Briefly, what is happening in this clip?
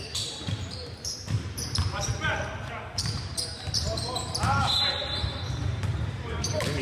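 Basketball game on a hardwood gym floor: the ball bouncing, sneakers squeaking in short high bursts, and players' indistinct voices, all echoing in the hall.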